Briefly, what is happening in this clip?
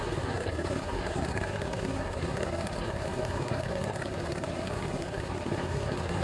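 Skid steer's engine running steadily, heard from the operator's seat inside the cab.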